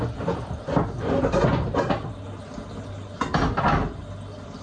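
Kitchen clatter: dishes, pans and utensils clinking and knocking as they are handled, in two busier spells.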